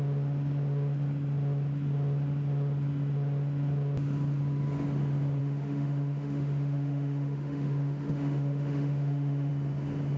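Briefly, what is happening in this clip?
Turboprop airliner heard from inside the cabin in flight.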